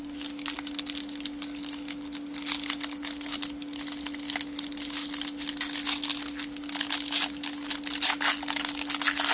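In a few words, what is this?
plastic wrapper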